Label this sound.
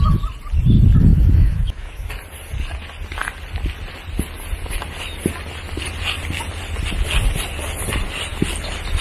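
wind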